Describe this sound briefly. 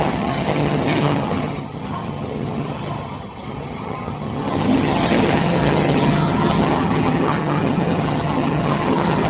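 N700 series Shinkansen bullet train running past along the platform.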